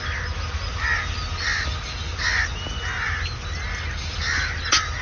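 A single sharp gunshot about four and a half seconds in, the loudest sound, fired at doves. Before it, birds keep up a string of short, harsh caws, a little more than one a second.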